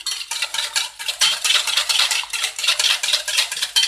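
Wire whisk beating liquid pancake batter in a glass bowl: fast, even strokes, several a second, scraping and clinking against the glass.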